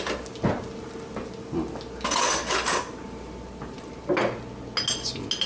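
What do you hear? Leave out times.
Cast-iron skillet of bacon fat and flour hissing as liquid for red-eye gravy hits it.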